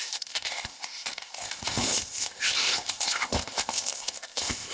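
Small cardboard cologne box being opened and handled as the bottle is taken out: rustling and crinkling of packaging with many short, sharp clicks and knocks.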